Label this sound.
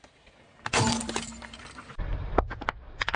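car tyre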